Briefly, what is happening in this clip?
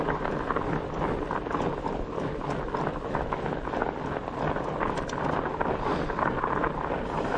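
Steady riding noise from a studded fat bike rolling over an icy trail: tyre noise with many small clicks and rattles, and wind on the microphone.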